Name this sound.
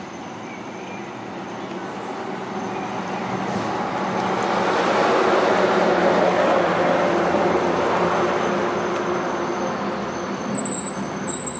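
light rail vehicle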